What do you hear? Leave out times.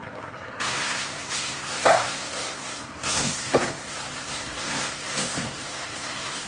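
Pot of rice and chicken stock bubbling as the water cooks off, stirred now and then with a wooden spatula.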